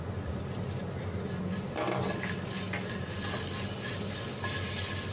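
Silicone spatula stirring garlic paste through olive oil in a ceramic-coated frying pan, with one sharp knock of a utensil against the pan about one and a half seconds in and a lighter click a second later, over a low steady hum.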